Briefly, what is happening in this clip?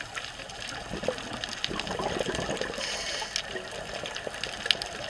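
Underwater scuba-dive sound.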